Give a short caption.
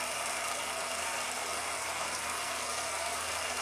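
Film projector running: a steady mechanical whir with a constant hum and no change.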